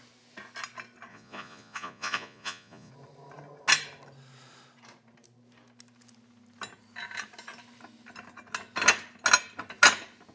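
Irregular metallic clicks and knocks of welded aluminum jack plate pieces and their bolts being handled and fitted together on a bench. There is one sharp knock about three and a half seconds in and a cluster of louder clanks near the end.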